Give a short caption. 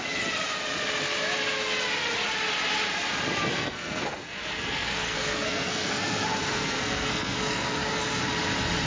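Diamond wire saw cutting: the drive and wire pulleys run with a whine and the hiss of cooling water spraying off the wire.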